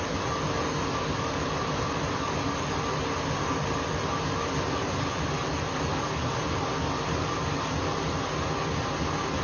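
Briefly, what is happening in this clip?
Laser engraver running an engraving job: a steady mechanical whir and hum from the machine, with a fine fast flutter underneath, unchanged throughout.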